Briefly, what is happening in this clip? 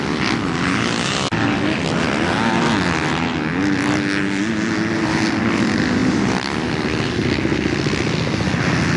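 Motocross dirt bike engines revving hard and falling back again and again, several bikes on the track at once, including a 450 four-stroke.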